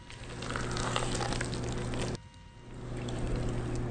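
Spatula stirring thick, wet carrot cake batter with grated carrot and pineapple in a stainless steel bowl: quiet wet squishing in two stretches, the first about two seconds long, the second starting a little before three seconds in.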